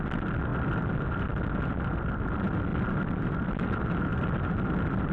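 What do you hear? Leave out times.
Loud, steady rush of wind over the camera microphone mixed with the roll of knobbly mountain-bike tyres on gritty tarmac during a fast downhill run.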